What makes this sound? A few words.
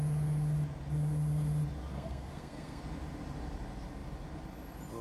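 phone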